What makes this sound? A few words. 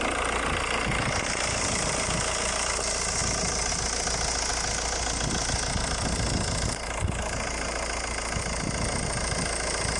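diesel engine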